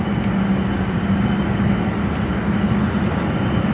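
Steady engine and tyre noise heard from inside the cabin of a GMC Envoy SUV on the move, with a constant low hum.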